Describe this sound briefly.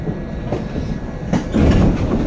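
Passenger sliding doors of a Seibu 2000 series electric train sliding shut at a station stop, heard from inside the car.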